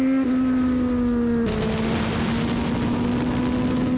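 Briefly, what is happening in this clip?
Yamaha MT-09's three-cylinder engine pulling at high, near-steady revs at speed.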